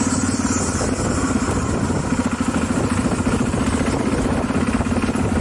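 Yamaha Ténéré adventure motorcycle engine running at a steady cruising throttle while riding, its rapid exhaust pulses even throughout, with a steady hiss over it.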